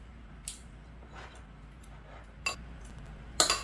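A metal spoon clinking and scraping against a ceramic rice bowl: a couple of sharp clinks, the loudest near the end.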